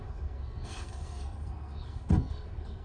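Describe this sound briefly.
Aerosol spray can hissing in short bursts as a coating is sprayed onto a terra cotta saucer.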